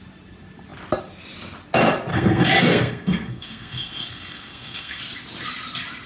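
A sharp click, then an emptied stainless steel saucepan clattering and scraping as it is put down for about a second and a half, followed by a softer steady rushing noise.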